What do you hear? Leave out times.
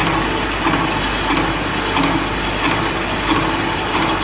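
Automatic play dough screw extruder and conveyor running.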